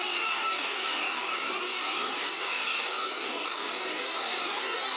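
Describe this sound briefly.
A freight train of container wagons hauled by an EF210 electric locomotive passes at high speed.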